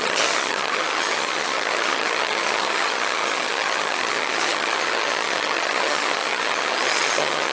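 Steady, even background hiss, with a few faint brief scratches of a marker writing on a whiteboard.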